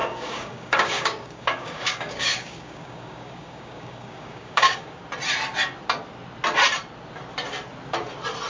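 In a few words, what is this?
spatula scraping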